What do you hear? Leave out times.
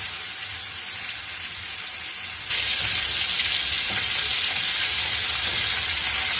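Marinated chicken pieces sizzling steadily in hot oil in a frying pan.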